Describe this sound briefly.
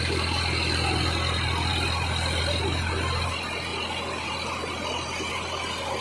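Sonalika DI 745 III tractor's diesel engine running steadily under load, driving a rotavator through wet paddy mud.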